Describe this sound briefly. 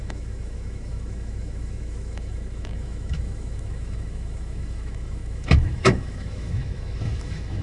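Car engine running, a steady low rumble heard from inside the vehicle.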